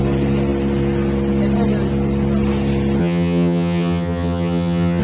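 Motorboat engine running at a steady speed: a constant engine drone with a rushing noise of water and air over it.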